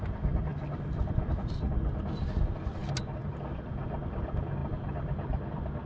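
A boat's motor running steadily at low revs, with a few short sharp clicks about three seconds in and near the end.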